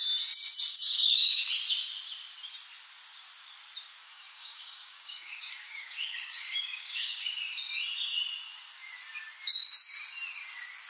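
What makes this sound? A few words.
turkey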